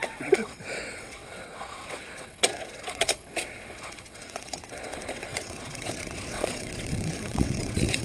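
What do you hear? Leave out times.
Corratec mountain bike ridden over a rough dirt trail: tyres rolling and the bike rattling.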